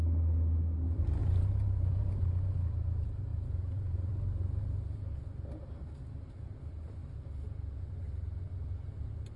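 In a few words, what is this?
car engine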